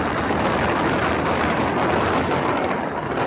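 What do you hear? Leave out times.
Motorcycle engine running steadily under way, with a steady rush of wind and road noise over it.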